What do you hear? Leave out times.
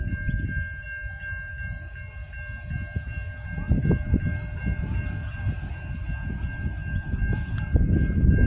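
Adelaide 3000/3100 class diesel railcars approaching and running into the station, with a low rumble that swells and fades.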